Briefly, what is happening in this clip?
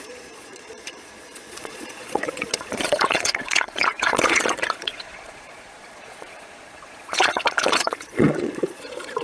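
Water sloshing and splashing around a snorkeler's camera as it moves at and just under the surface.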